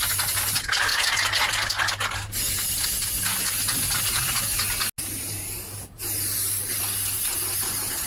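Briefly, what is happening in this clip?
Aerosol spray paint can hissing in long bursts, with short gaps between passes.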